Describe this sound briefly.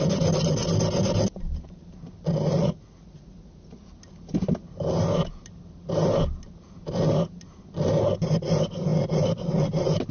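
A steel marking-knife blade, made from a piece of old plane blade, rubbed back and forth by hand on a 400-grit diamond sharpening plate to hone it: a rasping, gritty scrape.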